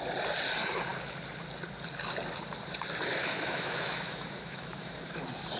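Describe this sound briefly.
Small waves washing against the riverbank, rising and falling in three slow swells, with a few faint clicks.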